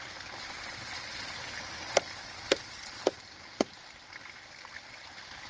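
Water rushing steadily down a partly frozen pond waterfall, with four sharp hammer taps on the ice, about half a second apart, a little after one and a half seconds in.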